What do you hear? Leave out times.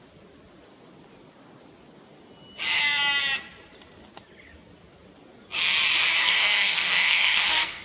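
Sulphur-crested cockatoos screeching, harsh loud calls in several bouts with quiet gaps between. These are alarm screeches at a lace monitor in a tree next to their nest tree.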